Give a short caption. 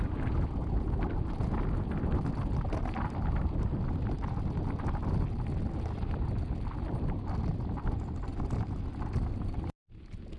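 Wind rushing over the microphone of a camera riding on a mountain bike, with the tyres crunching over a gravel road and small rattles from the bike.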